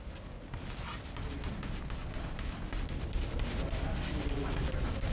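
Chalk writing on a blackboard: a quick, irregular run of taps and scratches from the chalk, starting about half a second in.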